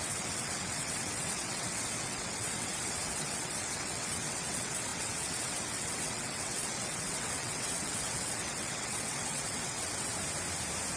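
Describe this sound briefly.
Waterfall in heavy flow, pouring over a rock ledge into a pool: a loud, steady rushing of falling water.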